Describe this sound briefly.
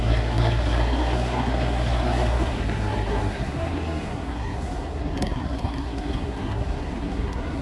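Tractor's diesel engine revving hard while pulling a trolley heavily overloaded with sugarcane.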